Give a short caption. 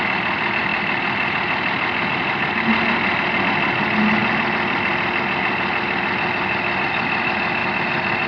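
Diesel engines of an excavator and a farm tractor running steadily while the excavator loads earth into the tractor's trolley.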